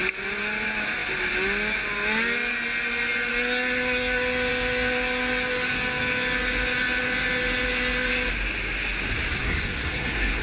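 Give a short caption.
Racing snowmobile engine (600 class) heard from the rider's seat: running at a steady lower pitch.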